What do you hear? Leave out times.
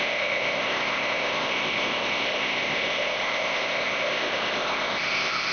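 Air Force One's jet engines, on a Boeing 707-based VC-137, running on the ground with a steady high whine as the plane readies to taxi.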